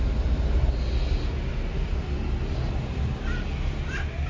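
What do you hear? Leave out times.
A latex balloon being blown up by mouth, breath pushed into it in long blows, over a steady low rumble of road traffic.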